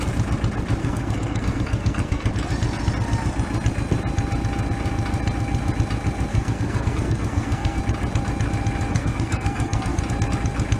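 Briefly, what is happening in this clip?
Small engine of a homemade four-wheel utility vehicle running steadily at idle.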